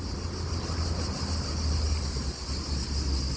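Steady high-pitched chirring of insects, with an uneven low rumble on the microphone underneath.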